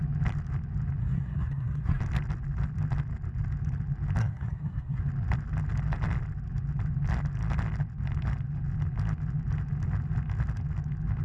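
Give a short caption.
Wind rushing over the microphone of an action camera on a moving bicycle: a loud, steady, deep rumble with frequent short crackles.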